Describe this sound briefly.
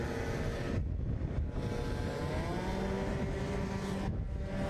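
Two-stroke Yamaha Aerox scooter engines on the move. The pitch rises and falls as the throttle is opened and closed. The sound breaks off for a moment several times.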